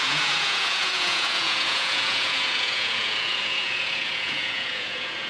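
Whirring machine noise with a hiss to it and a faint falling whine, slowly fading.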